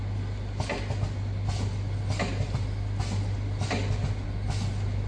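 Small-sachet packaging machine cycling: its film-pulling rollers, sealing jaws and cutter clack in short clusters of clicks about every three quarters of a second, over a steady low hum.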